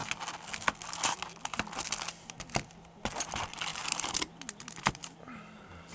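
Foil-wrapped Upper Deck A Piece of History baseball card packs crinkling, with irregular sharp clicks as they are handled and laid on a wooden table. It goes quieter for about a second, four and a half seconds in.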